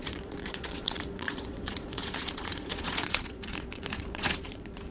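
Plastic M&M's candy wrapper crinkling and crackling in quick irregular crackles as the bag is picked at and torn open by hand.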